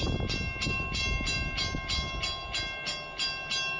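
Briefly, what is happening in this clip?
Railroad crossing bell ringing in a quick, even rhythm over the low rumble of a passing Amtrak passenger train.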